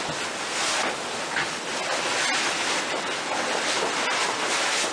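Fingers rustling through a lock of human hair as it is braided by hand, an uneven hiss with a couple of small clicks about a second and one and a half seconds in, and a louder swell near the end.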